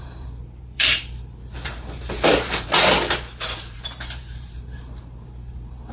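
A red plastic basket and its contents clattering as it is picked up and handled: three sharp clatters in the middle, the last the loudest.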